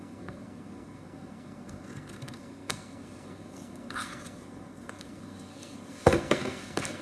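Scissors cutting through satin ribbon, a few faint snips and one sharper click. Near the end comes a louder knock followed by a few smaller knocks.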